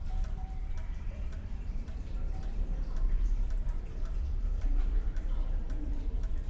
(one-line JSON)
{"title": "Trekvlietplein, Den Haag, Netherlands - Trekvlietplein railway bridge after the rain", "date": "2022-05-23 20:35:00", "description": "Trekvlietplein railway bridge after the rain, Den Haag", "latitude": "52.07", "longitude": "4.33", "altitude": "3", "timezone": "Europe/Amsterdam"}